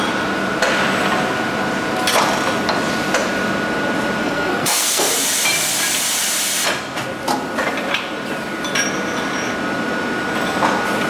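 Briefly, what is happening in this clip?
Galdabini PAS 50 automatic straightening press and its shaft-handling line working on truck axle shafts.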